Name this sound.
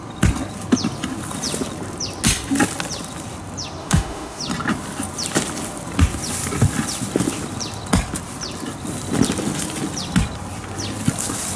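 digging tool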